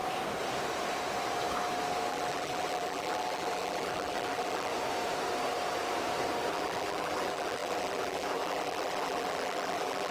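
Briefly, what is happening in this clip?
New York City Subway R68 car with Westinghouse propulsion running at speed, heard from inside the car: a steady loud rumble and rush of wheels on rail with a steady whine, and a faint high whine that slowly rises.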